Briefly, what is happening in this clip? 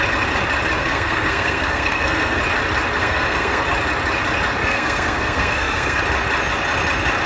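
Diesel railcar idling at the platform.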